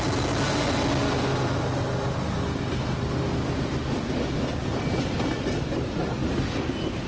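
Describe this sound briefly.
Freight trains rolling past close by, steel wheels clacking over the rail joints under empty coal hoppers and double-stack container cars, with the low drone of the diesel locomotives' engines beneath.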